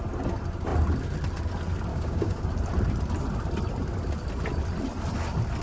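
Low, uneven rumble of wind on the microphone and the boat's own noise at sea, with no clear separate event standing out.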